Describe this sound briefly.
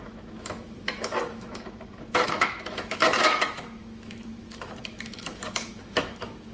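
Cardboard-and-tape shipping restraint being worked out of an inkjet printer's printhead carriage by hand.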